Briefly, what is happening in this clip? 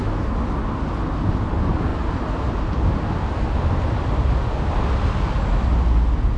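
City street traffic: steady road noise from passing vehicles.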